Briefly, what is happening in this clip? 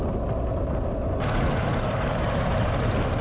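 Wind buffeting the microphone in a steady low rumble, over water washing along a small wooden boat as it moves across the lake.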